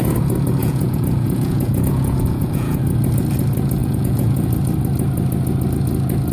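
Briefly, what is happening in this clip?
Trials motorcycle engine running at low revs with repeated short throttle blips that rise and fall.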